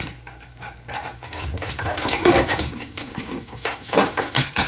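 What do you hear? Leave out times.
Metal lamp chain clinking and rattling as it is handled and wire is threaded through its links: irregular light clicks of link against link.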